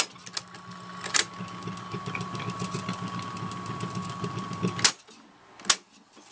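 Panasonic RQ-705 reel-to-reel tape recorder switched with a click into fast winding. The motor and reels run with a steady whirr and a thin high whine for about five seconds, then stop with a click, and one more click follows.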